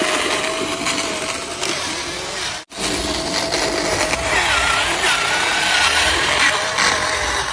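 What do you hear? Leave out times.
Small electric motor whirring, its pitch wavering up and down as the load changes, broken off abruptly several times.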